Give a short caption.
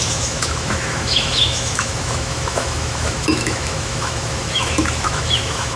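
Small birds chirping and trilling on and off, with quick rising and falling whistles and rapid twittering runs, over a faint steady hum. A few sharp clicks stand out.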